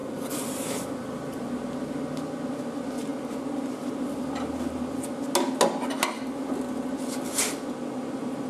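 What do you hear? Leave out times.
Scattered knocks and clanks of a hammer and hand tools against a steel mower deck.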